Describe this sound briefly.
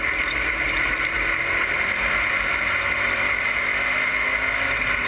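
Dirt-track race car running at racing speed, heard from inside the cockpit: a loud, steady engine and road noise whose pitch rises and falls again and again as the car laps the oval.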